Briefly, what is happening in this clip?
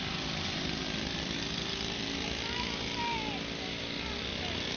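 Several small mini bike engines running past together, their pitch rising and falling as the riders throttle up and down.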